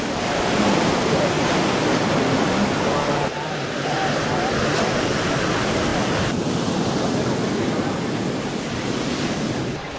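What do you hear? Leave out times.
Ocean surf breaking on a beach, a steady rushing wash of waves that shifts abruptly in level a few times.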